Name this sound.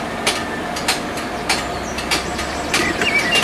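crossing bell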